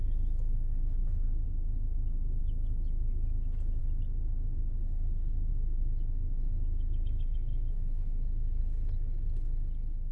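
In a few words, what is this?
rumble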